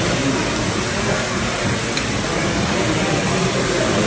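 A steady, even hiss that does not change in level.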